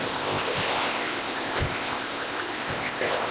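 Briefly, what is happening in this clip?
Seawater sloshing and lapping against the rock walls of a sea cave, a steady wash with a few small splashes and taps.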